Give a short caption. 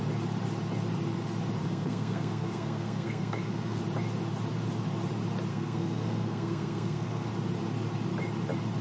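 A steady low mechanical hum, even and unchanging, with a few faint scrapes and clicks of a wooden spatula stirring food in a nonstick wok.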